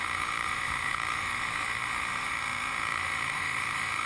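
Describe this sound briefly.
Briggs & Stratton Raptor engine of a dirt-oval racing kart running hard, heard onboard. Its pitch sags and climbs again a couple of times as the kart goes through the turns.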